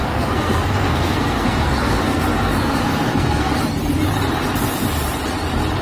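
Scania R tipper truck's diesel engine running steadily, with a brief high hiss about four and a half seconds in.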